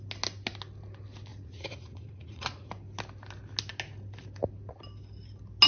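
Soft plastic mustard pouch crinkling in scattered faint crackles as it is squeezed by hand, with a sharper click near the end.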